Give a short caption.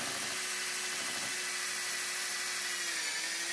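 Electric drill-driver driving a screw into the seam of a plastic washing-machine outer tub.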